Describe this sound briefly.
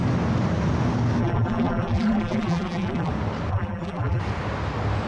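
BMW 3 Series estate patrol car's engine running as the car backs up and drives across gravel, tyres rolling over the loose surface.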